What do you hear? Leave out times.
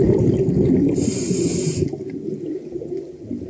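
Scuba diver breathing through a regulator underwater.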